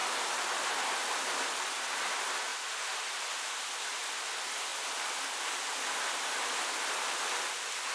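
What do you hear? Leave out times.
Heavy downpour: a loud, steady hiss of rain falling on a street, roofs and trees.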